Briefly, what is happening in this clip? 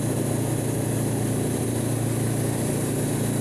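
Honda CB500X's 471 cc parallel-twin engine running steadily under way.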